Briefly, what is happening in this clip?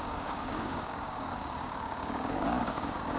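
Dirt bike engine under way, revving up and down over and over as the rider accelerates and eases off.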